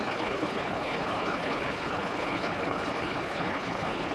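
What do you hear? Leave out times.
Heavy diesel fire engines running steadily, with a thin steady high tone over the engine noise.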